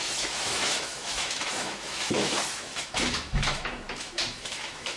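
A scuffle on a floor: rustling and shuffling, with several thuds and knocks, the loudest a little over two seconds in.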